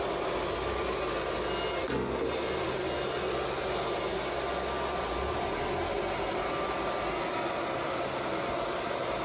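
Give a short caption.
Vacuum pump for a CNC router's vacuum table, running steadily.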